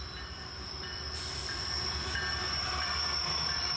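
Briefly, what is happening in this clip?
Norfolk Southern freight train's diesel locomotive horn sounding two long blasts.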